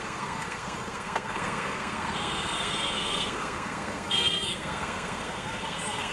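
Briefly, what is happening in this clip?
Motorcycle riding in city traffic: steady road and engine noise with wind on the microphone, as the bike slows to a crawl in a jam. Vehicle horns honk several times.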